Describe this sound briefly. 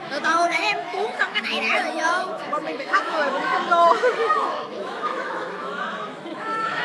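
Several people talking over one another: conversational chatter with no single clear voice.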